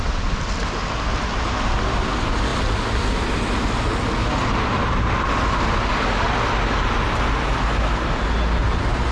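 Street ambience of steady road traffic noise, with low rumble from wind on the microphone; the traffic swells briefly about halfway through.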